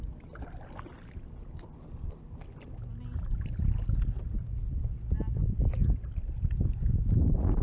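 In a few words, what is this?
wind noise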